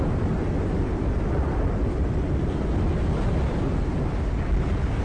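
The erupting Cumbre Vieja volcano on La Palma giving off a loud, steady, low roar.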